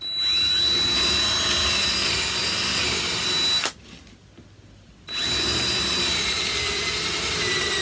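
DeWalt cordless drill boring holes through a wooden block, in two runs of about three seconds each with a steady high whine. Each run stops abruptly.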